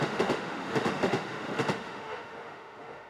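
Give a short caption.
Keisei Matsudo Line electric commuter train passing over a level crossing.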